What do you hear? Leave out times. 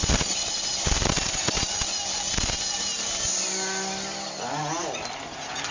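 Angle grinder with a cut-off disc cutting through square steel tubing, a harsh steady grinding noise.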